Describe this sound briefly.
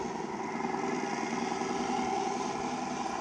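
Simulated diesel engine sound from a radio-controlled model Scania truck's sound module, played through its small speaker while the truck drives.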